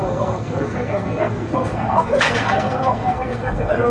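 Indistinct background talk from several people, with a short hiss about halfway through.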